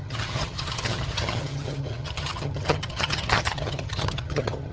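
Plastic packaging (bubble wrap and plastic bags) crinkling and rustling as a parcel is unpacked by hand, with cardboard being handled and one sharper tap about two and a half seconds in.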